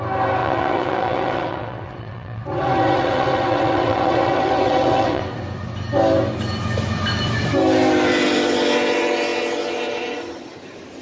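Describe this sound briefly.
Locomotive's multi-chime air horn sounding the long, long, short, long grade-crossing signal over a low engine rumble that grows as the train approaches. The last long blast drops in pitch as the locomotive passes.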